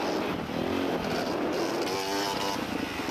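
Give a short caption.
Dirt bike engine running while riding a dirt trail, its pitch rising and falling over and over as the throttle opens and closes.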